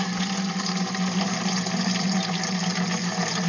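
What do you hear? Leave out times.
Old engine coolant draining from the car's cooling system in a steady stream, splashing into a clear plastic jar.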